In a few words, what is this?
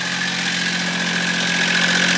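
utility vehicle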